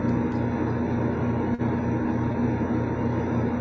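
Steady low hum with hiss: the background noise of an open microphone on a video call, with a brief dropout about two seconds in.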